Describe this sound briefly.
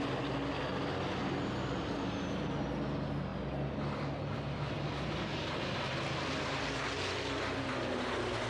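Fórmula Truck diesel race-truck engines running loud, swelling and fading in several long waves, with high whines that slide down in pitch.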